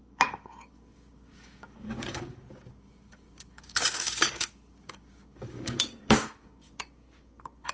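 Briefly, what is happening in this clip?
Metal spoon stirring batter in a ceramic mug, clinking and scraping against the mug's sides.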